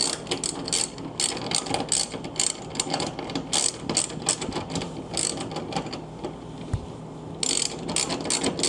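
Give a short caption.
Hand socket ratchet clicking in fast runs as it turns and tightens refrigerator door hinge bolts.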